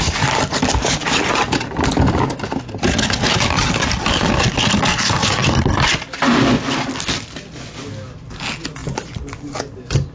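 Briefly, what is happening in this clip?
Foil trading-card pack wrappers being torn open and crinkled by hand, in repeated bursts with short pauses between packs.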